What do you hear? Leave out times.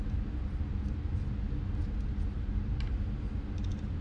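A steady low mechanical rumble and hum, unchanging throughout.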